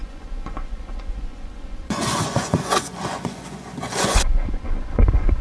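Thin metal scraper forced under the cured resin base of a freshly printed SLA part, prying it off the Form 1's metal build platform: a rough scraping rasp of about two seconds starting near the middle, followed by a few knocks.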